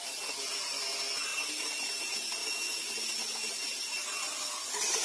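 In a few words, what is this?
hiss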